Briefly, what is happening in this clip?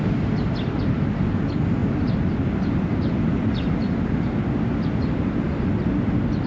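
Outdoor park ambience: many short, scattered bird chirps over a steady low rumble of distant traffic.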